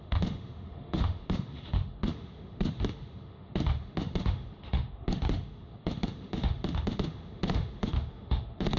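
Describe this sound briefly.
Aerial fireworks fired in rapid succession.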